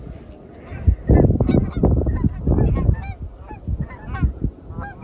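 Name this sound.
bird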